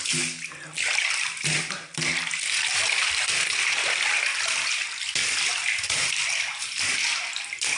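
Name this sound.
bathtub water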